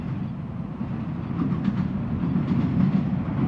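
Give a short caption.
JR East 115 series electric train running across a steel girder bridge: a heavy rumble from the bridge deck with the wheels clattering over rail joints.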